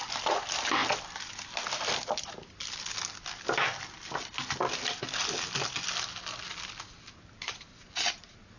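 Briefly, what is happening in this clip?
Cardboard box and plastic packaging crinkling, rustling and tearing as a boxed knife set is unpacked by hand.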